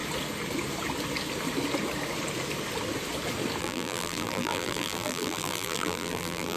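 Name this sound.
stream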